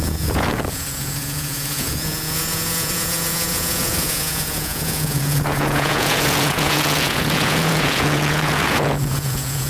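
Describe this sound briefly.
Multirotor drone's LD Power MT4010 brushless motors spinning 13-inch carbon propellers, a steady hum that shifts slightly in pitch, heard from the onboard camera. Three long stretches of heavy wind buffeting on the microphone drown it out as the drone flies fast and climbs.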